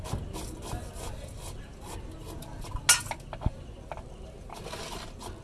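Scattered light clinks and taps of steel utensils and bowls, with one sharper clink about three seconds in, and soft rubbing as the egg filling is spread by hand over the paratha dough.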